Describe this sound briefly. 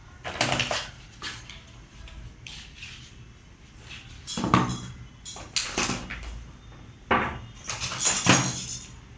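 Plastic toy racetrack pieces being taken out of a cardboard box and set down, with irregular clacks, knocks and rustling.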